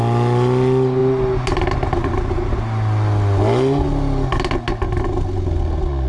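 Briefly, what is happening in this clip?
Exhaust of an Audi S3 8V facelift's turbocharged 2.0-litre four-cylinder with the resonators deleted, heard right at the rear bumper. The revs climb under acceleration and fall sharply at each gear change, over and over.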